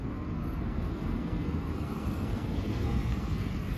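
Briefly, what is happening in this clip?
City street traffic: cars driving past on a wet, slushy road.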